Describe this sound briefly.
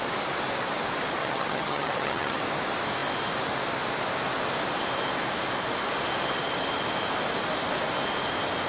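Insects chirping in rapid, even high pulses over a steady hiss.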